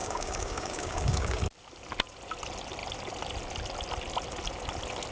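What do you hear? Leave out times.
Small streams of water trickling down mossy rocks, a steady splashing trickle dotted with many little drips.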